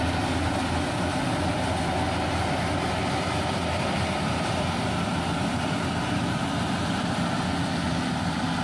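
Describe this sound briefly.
Yanmar 850 rice combine harvester running steadily under load as it cuts and threshes rice.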